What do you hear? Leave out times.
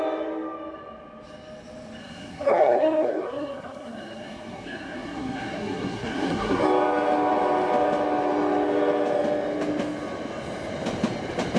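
NJ Transit North Jersey Coast Line commuter train sounding its horn for a grade crossing.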